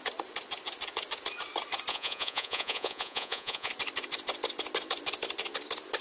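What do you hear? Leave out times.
Damp sand-cement mix being worked into a wooden batako block mould with a trowel.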